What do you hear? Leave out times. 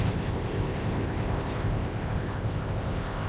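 Heavy surf breaking and washing against a sandstone rock ledge: a steady rush of foaming white water that swells now and again.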